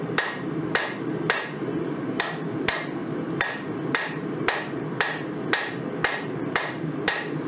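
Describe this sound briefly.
Hand hammer forging a red-hot 5160 steel knife blank on an anvil.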